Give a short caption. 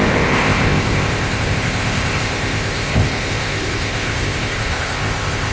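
Cars passing by outside, heard indoors over a steady low hum and hiss.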